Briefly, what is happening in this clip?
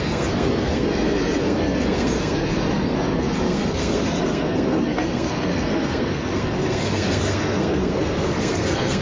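Freight train passing close by: a continuous rumble and wheels clacking over the rail joints as tank cars and covered hopper cars roll past.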